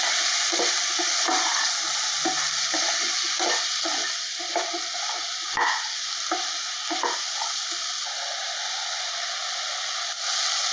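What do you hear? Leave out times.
Mixed vegetables frying with a steady sizzle in a dark pot, with short clicks and scrapes as a spatula stirs them.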